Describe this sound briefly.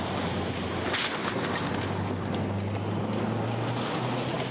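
Mitsubishi Lancer Evolution rally car's turbocharged four-cylinder engine at full throttle as it approaches, slides past on a gravel stage and pulls away, with gravel spraying from the tyres.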